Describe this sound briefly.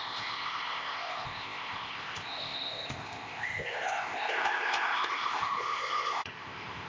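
Indoor volleyball play in a big multi-court hall: the ball being struck and players moving on the court, under a steady din of players' calls and spectator chatter.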